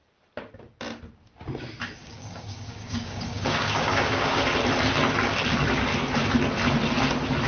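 Bath tap running into a bathtub, the gushing flow building over a couple of seconds and stopping about three-quarters of the way through. A few light clicks come before the water starts.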